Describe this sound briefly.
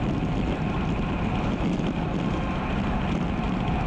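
Steady wind rush and road noise from a road bike in motion, heard through an action camera's microphone.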